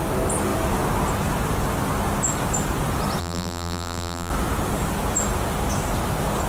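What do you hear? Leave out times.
Outdoor backyard ambience.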